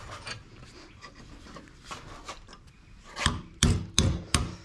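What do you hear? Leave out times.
Hand hammer tapping a small metal piece held in a steel bench vise.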